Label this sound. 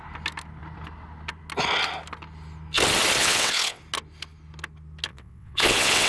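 paint sprayer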